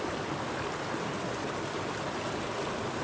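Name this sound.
creek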